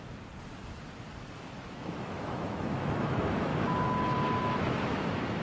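Steady rushing noise, like surf or wind, that swells about one and a half seconds in. It is a background sound laid over the audio to dodge copyright detection. About three and a half seconds in, a single steady beep sounds for just under a second.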